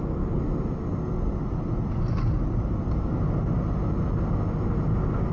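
Steady road and engine rumble inside a moving car, picked up by a dashcam's microphone. It starts abruptly just after the start and cuts off abruptly at the end.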